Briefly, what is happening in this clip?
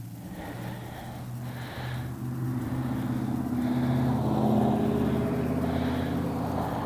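A pickup truck driving past.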